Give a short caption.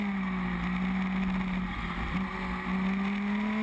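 Kawasaki ZX-10R inline-four race engine on a track lap, heard from the bike with wind rush.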